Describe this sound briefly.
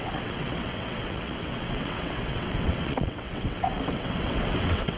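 Whitewater rapids rushing and splashing around a kayak, heard close on a boat-mounted action camera with some wind on the microphone.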